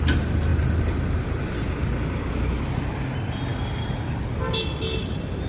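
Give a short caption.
Road traffic: the engines and tyres of passing cars, trucks and motorbikes running steadily.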